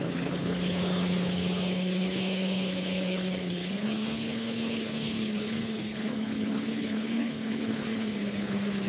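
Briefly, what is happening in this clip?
Turbocharged International Harvester pulling tractor with a 466 cubic inch engine under full throttle, pulling a sled.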